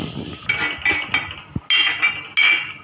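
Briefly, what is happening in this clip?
Steel spoon clinking and scraping against an aluminium pot while a thin coconut-milk stew is stirred.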